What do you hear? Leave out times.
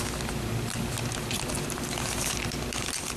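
Plastic layers of a 3x3 Rubik's Cube being turned by hand, an irregular run of quick dry clicks and clacks that come in short clusters of turns.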